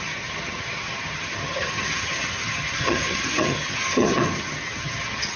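Minced garlic and ginger sizzling in hot oil in a nonstick pot, a steady hiss. Around the middle, a silicone spatula stirs them with a few knocks and scrapes against the pan.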